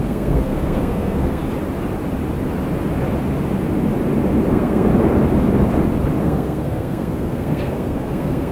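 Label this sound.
ambient rumble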